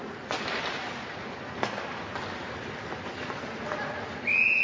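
Ice hockey game in a rink: two sharp cracks of stick and puck about half a second and nearly two seconds in, over a background of voices, then a loud, steady, high whistle blast starting near the end, the referee's whistle stopping play.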